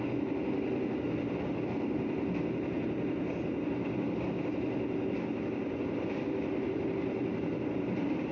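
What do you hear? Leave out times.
Steady running noise of a moving train heard inside its rearmost passenger carriage: a continuous rumble and hum from the wheels on the rails, unbroken throughout.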